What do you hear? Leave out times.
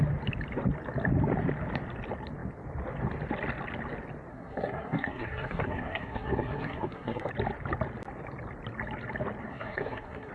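Sea water sloshing and splashing around a camera held at the surface by a swimmer, close and muffled.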